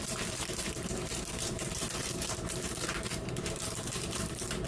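Small zip-lock plastic bags of diamond-painting rhinestones handled and stacked by hand: quick, light clicking and crinkling of plastic and loose rhinestones, thinning out near the end.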